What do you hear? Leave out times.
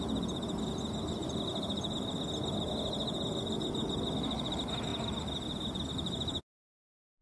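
Insects chirring in grass.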